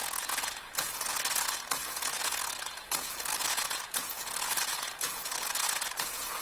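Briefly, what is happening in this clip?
Shimano Alfine 8 (SG-S501) eight-speed planetary hub gear running under pedal drive, its internal gears whirring steadily, heard from a few centimetres away; the hub still has its factory grease, which keeps the sound dull rather than ringing.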